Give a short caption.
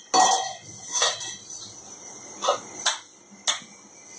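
A steel spoon scraping and knocking against a stainless-steel mixer-grinder jar and bowl while ground soya chunks are scooped out: about a dozen sharp metal clinks at uneven intervals.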